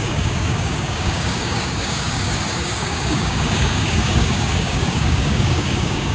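Sea surf washing over shore rocks, a steady rushing noise, with wind rumbling on the microphone.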